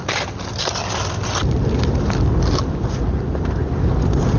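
Crackling and rustling of squash vines and leaves, with several sharp snaps or clicks, as squash are picked by hand.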